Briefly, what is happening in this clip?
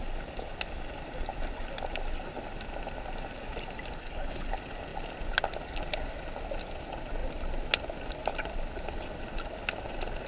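Underwater ambience picked up by a GoPro inside its waterproof housing: a steady, muffled water hiss with scattered sharp clicks.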